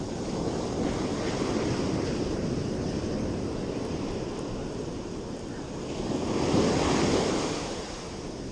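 Ocean surf breaking and washing up the beach, with wind buffeting the microphone; the rush swells loudest about six and a half seconds in.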